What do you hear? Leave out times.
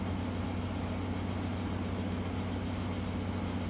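DE10 diesel-hydraulic locomotive idling at a standstill, its V12 diesel engine giving a steady low drone.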